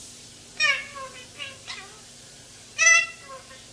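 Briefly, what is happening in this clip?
Indian ringneck parakeets calling in short pitched squawks.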